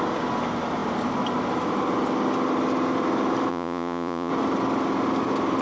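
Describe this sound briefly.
Car engine running under load, heard from inside the cabin as the vehicle climbs a muddy dirt track.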